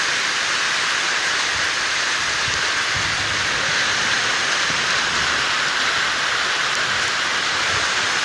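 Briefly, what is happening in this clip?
Steady rain falling on rooftops and garden plants, an even, unbroken hiss.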